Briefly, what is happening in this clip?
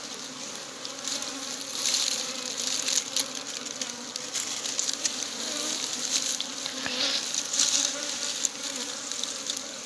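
Honeybees buzzing steadily in a cloud around a wild comb as it is cut out, with scattered crackles and rustles from the comb and dry leaves being handled.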